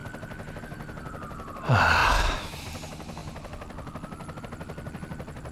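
Police siren wailing slowly up and down in the distance, with a man's sharp gasp about one and a half seconds in.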